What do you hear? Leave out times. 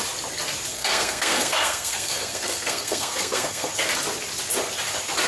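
Rain falling on a corrugated zinc roof.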